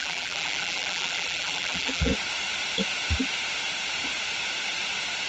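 Steady hiss of a desktop microphone's background noise, broken by a few short, low thumps: two about two seconds in and a pair about a second later.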